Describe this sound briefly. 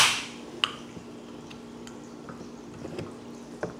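Aluminium soda can of diet ginger ale being opened by its pull tab.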